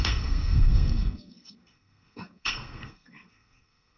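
Spinning online prize wheel's ticker: dense ticking for about the first second and a half, then thinning out to a few scattered clicks as the wheel coasts to a stop.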